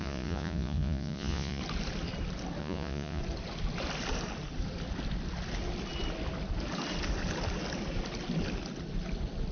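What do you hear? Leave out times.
Wind rumbling unevenly on the microphone over the steady wash of the sea, with a few brief knocks.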